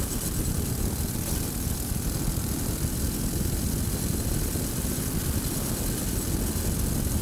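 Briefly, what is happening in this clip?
Briggs & Stratton four-stroke single-cylinder kart engine running at race speed, around 4,600 to 5,000 rpm, with wind noise over the onboard microphone.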